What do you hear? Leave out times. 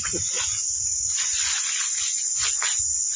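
Steady, high-pitched buzzing of an insect chorus.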